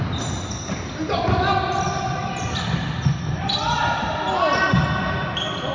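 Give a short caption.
A basketball dribbled on a hardwood court in a large, echoing gym, with players' voices calling out during live play and a few brief high squeaks.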